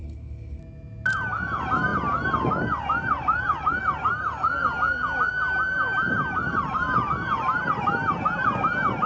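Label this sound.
siren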